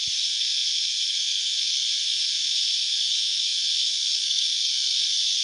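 Many cicadas droning together in a loud, steady, high-pitched buzz that does not rise, fall or pulse.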